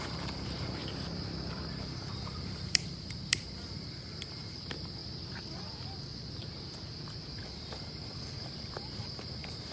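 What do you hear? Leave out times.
Steady high-pitched drone of insects.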